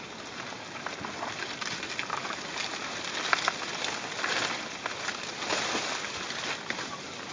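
Dry banana leaves and foliage rustling and crackling as a bunch of bananas is pulled from the plant and carried through it, with a few short sharp snaps.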